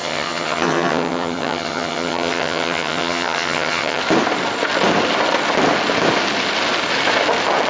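Fireworks bursting in rapid succession, a dense run of overlapping bangs. The loudest bangs come about half a second in and again near the end.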